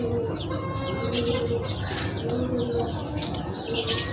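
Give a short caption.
Birds calling.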